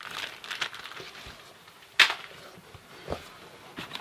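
Plastic-wrapped fireworks packs being handled and set down in a cardboard box: faint rustling and light clicks, with a sharp knock about two seconds in and a duller knock about a second later.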